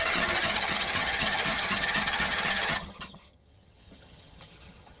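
Briggs & Stratton vertical-shaft mower engine spinning over and firing in a rapid, ragged run of pops for about three seconds, then cutting out suddenly. It is backfiring, which the owner thinks might mean the ignition timing is off.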